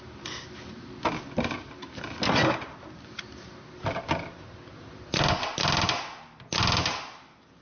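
Pneumatic blind-rivet tool setting rivets in the aluminium skin of an aircraft ski: several short bursts of the air tool, the two loudest about five and six and a half seconds in, with rattles and knocks of the tool against the sheet metal between them.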